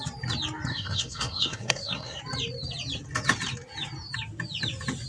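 Small birds chirping steadily in the background: short, high, falling chirps, several a second, with a couple of sharp clicks.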